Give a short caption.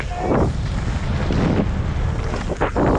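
Wind rushing over the camera microphone as a mountain bike descends at speed, with the tyres rolling over loose dirt.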